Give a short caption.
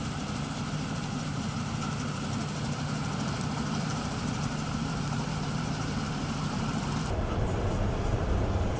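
Claas combine harvester's engine and threshing machinery running steadily while harvesting and unloading grain. The sound changes abruptly a few times where shots are joined.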